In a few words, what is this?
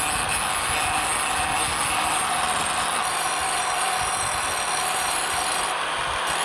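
angle grinder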